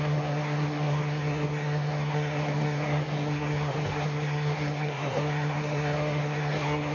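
Steady low hum of an air-supported sports dome's blower fans, which keep the dome inflated and ventilated: one even drone that does not change.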